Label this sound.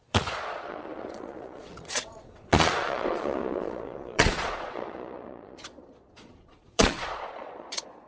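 shotgun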